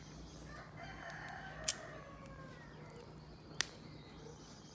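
A rooster crowing once, one long call that sinks slowly in pitch, with two sharp clicks about two seconds apart.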